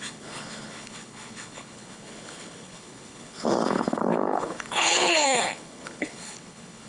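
Baby pooping into a diaper: a half-second sputtering fart about three and a half seconds in, followed at once by a strained grunt from the baby that falls in pitch.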